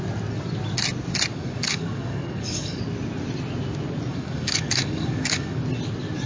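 Sharp clinks and knocks from hand work dismantling the eaves of a clay-tiled roof, three close together about half a second in and three more about four seconds in, over a steady low outdoor rumble.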